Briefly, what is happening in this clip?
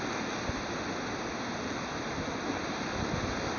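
Steady rushing outdoor noise, with a few faint soft knocks and no barking or growling.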